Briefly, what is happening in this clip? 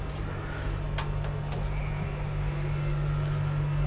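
Steady low mechanical hum of machinery running aboard the yacht, with a few soft knocks of footsteps going down the stairs.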